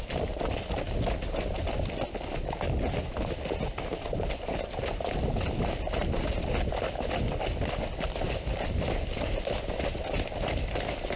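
Horse moving at speed along a muddy woodland track, heard from the saddle: a rapid, continuous run of hoofbeats in wet mud, over a steady low rumble.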